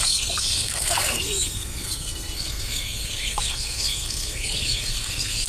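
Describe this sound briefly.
Birds chirping and calling.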